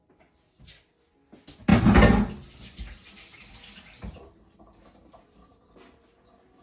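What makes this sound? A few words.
water tap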